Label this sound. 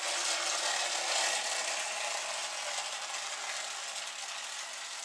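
toy propeller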